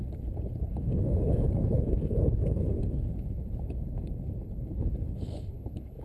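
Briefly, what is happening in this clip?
Dog sled gliding along a snow trail behind a running team: a steady low rumble and hiss of the runners on snow.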